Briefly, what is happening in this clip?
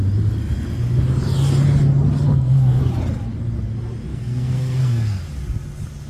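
Honda Step Wagon minivan on a snowy road.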